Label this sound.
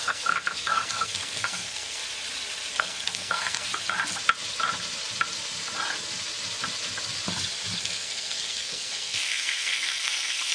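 frying fish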